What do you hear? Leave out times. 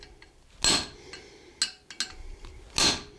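Hand hammer striking a first-pass butcher held on hot high-carbon steel on the anvil.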